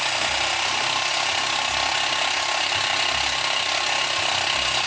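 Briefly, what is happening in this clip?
Electric drill fitted with a cutting disc running at full speed.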